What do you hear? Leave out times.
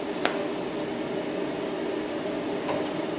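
MIG welder arc crackling in irregular spatters as a patch is welded into a pickup's rusted sheet-metal inner fender, over a steady hum.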